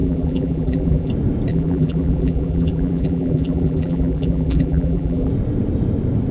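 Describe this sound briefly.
Steady low rumble of road noise inside a moving taxi's cabin.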